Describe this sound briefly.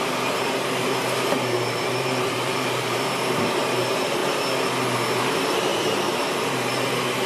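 Miele S7510 bagged upright vacuum cleaner running steadily while it is pushed back and forth over carpet.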